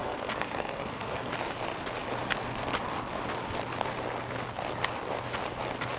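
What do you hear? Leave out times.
A quarter horse's hooves clip-clopping at a walk on hard dirt and gravel, as irregular sharp hoof strikes.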